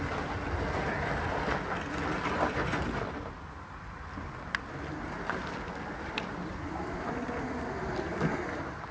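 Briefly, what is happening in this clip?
Electric drive motors of a remote-controlled motorized couch whining as it drives and turns, its wheels rolling over gravel.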